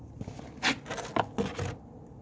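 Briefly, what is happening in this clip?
Handling noises from plastic tubs and a tray: scattered clicks.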